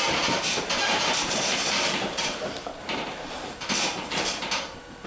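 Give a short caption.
Two golden retrievers mouthing and tugging at the same toy: irregular short bursts of chewing, scuffling and scraping, with no rhythm.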